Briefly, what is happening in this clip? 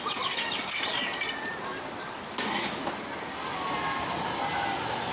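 Steam hissing from a miniature steam locomotive.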